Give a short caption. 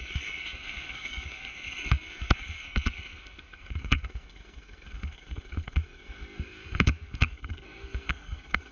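Dirt bike ridden on a motocross track, heard from a helmet-mounted camera: the engine runs under heavy wind buffeting, with many sharp thumps on the microphone.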